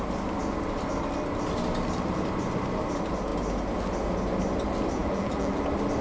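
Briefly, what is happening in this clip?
Steady low rumble of a running motor vehicle, with a droning engine tone that shifts a little in pitch.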